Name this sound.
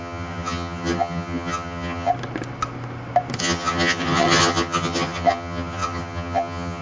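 snack bag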